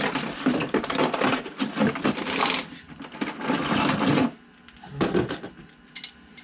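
Small metal hardware clinking and rattling as a box of bolts and nuts is rummaged through, busy for about five seconds and then a few scattered clinks.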